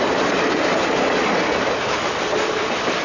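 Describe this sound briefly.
Passenger cars of a train rolling past close by, wheels clattering over the rail joints.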